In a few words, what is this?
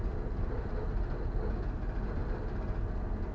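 ship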